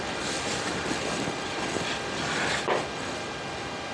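Steady low rushing background noise in the workshop, with a single light knock about three seconds in as a wooden board is handled.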